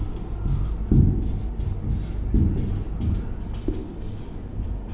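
Marker pen writing on a board: a quick run of short, scratchy strokes, several a second, with a few soft low thumps in between.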